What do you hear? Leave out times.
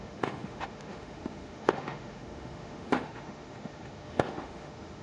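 Tennis rally on a grass court.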